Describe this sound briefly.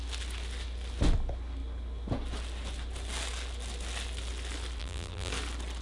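Clear plastic poly bag with a zip-up hoodie inside being handled and opened, in irregular rustles and small clicks.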